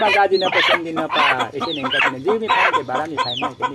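A white rooster held in the hands clucking with short high calls, over a man's voice chanting without pause.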